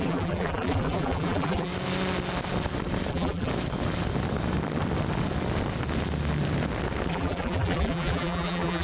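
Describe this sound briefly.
JasGad M6 hexacopter's six electric motors and propellers running steadily, heard from the onboard camera with heavy wind rushing over the microphone.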